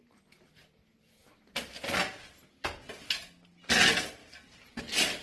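Plumbing pipe being handled: four rough scraping knocks about a second apart, each starting sharply and dying away over half a second.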